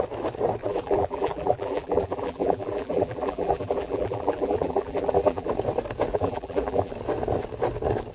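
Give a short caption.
A pen tip scraping round and round on paper as a plastic Spirograph gear is turned inside its toothed ring: a fast, rattling scratch of many quick strokes.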